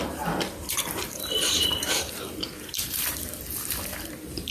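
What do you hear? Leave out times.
Close-miked chewing of a mouthful of food: soft, irregular crunches and wet mouth clicks.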